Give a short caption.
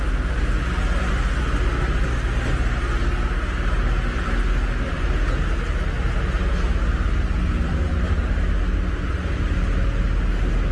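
Steady road-traffic rumble from a city street, a constant low drone with no pauses.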